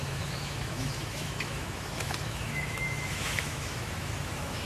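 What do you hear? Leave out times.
Outdoor ambience: a steady low hum under scattered short, high chirps and whistles, with a few faint clicks.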